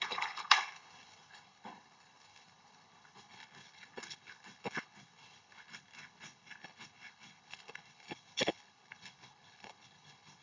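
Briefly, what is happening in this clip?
Paintbrush bristles scratching and scrubbing on watercolour paper in a run of short, soft strokes.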